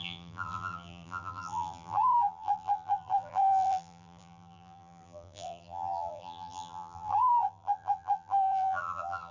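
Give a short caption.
Zebra dove (perkutut) cooing.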